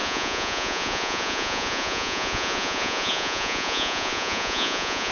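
River water rushing steadily over small rock-step waterfalls, running at low flow. In the second half a short high chirp repeats four times, a little under a second apart.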